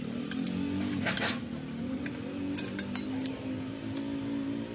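Metal parts and tools clinking a few times, mostly in a cluster about a second in and again about three seconds in, over the steady hum of a running motor.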